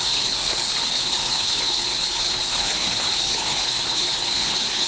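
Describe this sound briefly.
Diesel locomotive engine running steadily, with a high, steady whistle held over the engine noise, typical of a diesel locomotive's turbocharger.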